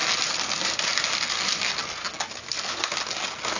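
Latex modelling balloons rubbing and squeaking against each other and the hands as they are twisted and locked together, a continuous crackly rubbing with many small squeaks.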